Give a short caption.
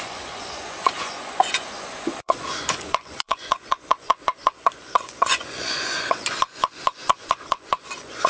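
A large knife chopping snails in their shells on a wooden chopping board.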